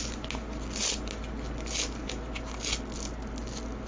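A 2022 Topps Rip trading card, thick coated card stock, torn open along its perforations in a series of short, dry tearing rasps as the strip is pulled away.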